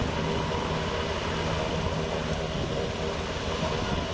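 Steady drone of an aircraft engine over a low rumble, holding even throughout.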